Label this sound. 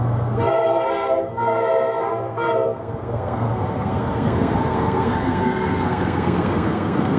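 commuter train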